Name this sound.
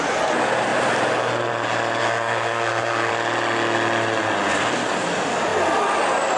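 semi truck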